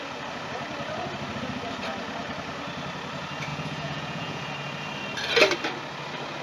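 Street traffic: vehicle engines running steadily, with faint background voices and one short, loud sharp sound a little under five and a half seconds in.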